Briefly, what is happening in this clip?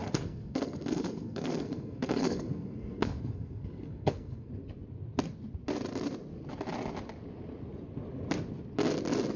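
Daylight aerial fireworks.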